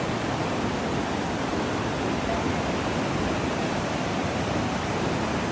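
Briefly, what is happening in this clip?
Rushing water of a rocky stream tumbling over boulders, a steady even rush that grows gradually louder.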